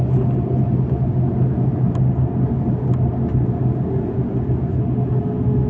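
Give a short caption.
Airbus A330-200 cabin noise while taxiing.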